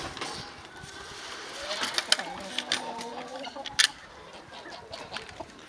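Domestic chickens clucking, with a few sharp clicks or knocks, the loudest about four seconds in.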